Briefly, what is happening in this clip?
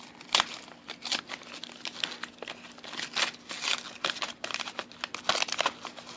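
Brown paper wrapping on packets of surplus 5.45x39 ammunition being handled and torn open by hand: irregular crinkling and rustling with a few sharper snaps.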